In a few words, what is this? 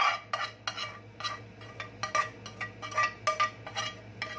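spoon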